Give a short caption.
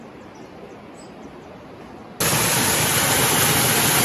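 A quiet background with faint ticks.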